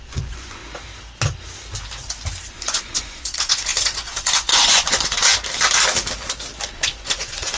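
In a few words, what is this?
card pack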